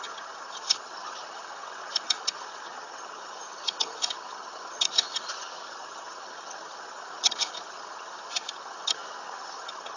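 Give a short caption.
Grey-headed woodpecker pecking at fat in a spiral wire feeder.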